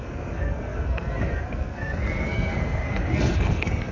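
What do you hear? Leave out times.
Hurricane-force wind blowing hard and buffeting the phone's microphone, with a high, thin whistle that wavers up and down on and off, over the rush of floodwater.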